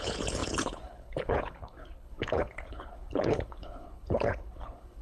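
A person drinking orange juice from a glass, close-miked: a sip to begin with, then five gulps about a second apart.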